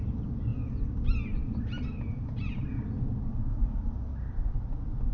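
A bird gives a few short chirping call notes, three or four between about a second and a half and three seconds in, over a steady low rumble of outdoor background noise.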